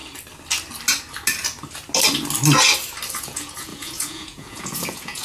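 Close-up mukbang eating sounds: wet chewing and slurping of lo mein noodles, with metal forks clicking and scraping on the food tray. There is a louder stretch a little after two seconds in that ends in a brief low hum.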